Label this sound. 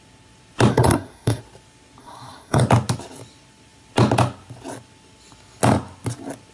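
highlighter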